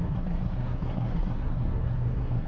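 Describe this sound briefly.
Yamaha outboard motor on a small boat, running at low speed with a low steady hum.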